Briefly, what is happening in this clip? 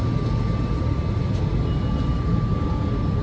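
SEPTA electric commuter train running at speed, heard from the cab: a steady low rumble of wheels on rail with a thin, steady whine throughout.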